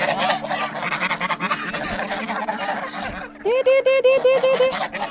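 A feeding flock of chickens and domestic geese calling together in a busy din. About three and a half seconds in, a goose gives a fast run of about seven honks, and another run of honks starts at the very end.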